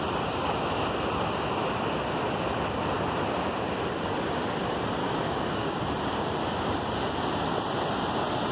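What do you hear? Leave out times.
Waterfall pouring into a churning river pool.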